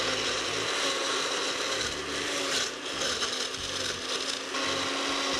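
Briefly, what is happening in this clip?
Countertop blender running, blending mango, milk and ice cubes into a drink.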